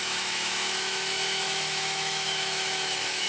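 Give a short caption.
Black and Decker electric carving knife running steadily with a high whine, its reciprocating blades sawing through a thick sheet of dense foam.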